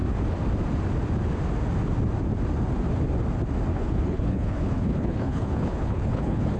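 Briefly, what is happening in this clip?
Car driving along a road: a steady rush of wind and tyre noise, with wind buffeting the microphone.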